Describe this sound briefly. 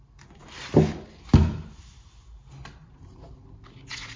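Hands opening a large hardcover book and turning its thick paper pages: a series of short paper rustles and swishes.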